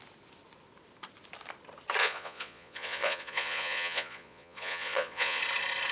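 A few light clicks, then a short rattle and two clattering, jingling bursts of about a second and a half each, with sharp clicks inside them.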